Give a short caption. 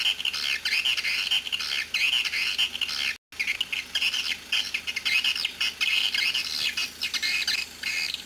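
Swiftlet calls: dense, continuous high-pitched chirping and twittering.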